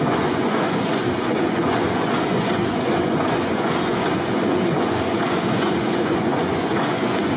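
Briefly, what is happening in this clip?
600 HP Snow pipeline compressor engine, a large four-stroke double-acting gas engine with two double-ended cylinders, running steadily with an even, rhythmic mechanical clatter.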